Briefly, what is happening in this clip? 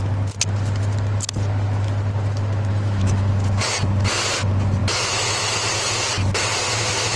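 Random orbital sander running against a segmented utile wood form, sanding its curved outside.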